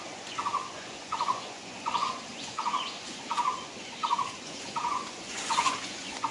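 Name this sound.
animal call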